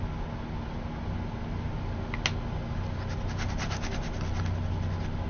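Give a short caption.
Light tapping and scraping of a wooden popsicle stick against a plaster-filled silicone mould and mixing cup.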